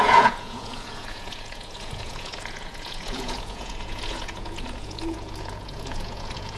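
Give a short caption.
A slotted spatula stirring pasta through a thick cream sauce in a non-stick frying pan on a hot hob, a steady cooking hiss underneath. Several louder scrapes of the spatula against the pan come and go through it.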